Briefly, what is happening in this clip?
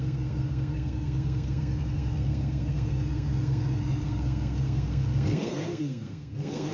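Benelli 750 Sei inline six-cylinder motorcycle engine idling steadily.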